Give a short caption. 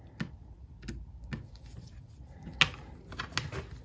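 Light clicks and taps of small metal bicycle derailleur parts being handled: the rear derailleur's pulley cage and jockey wheels, bolts and washers picked up and set down on a cutting mat.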